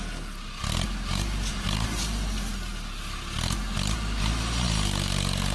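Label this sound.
tractor engine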